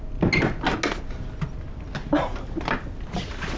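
A few faint clicks and knocks as a front door's lock is undone and the door is opened.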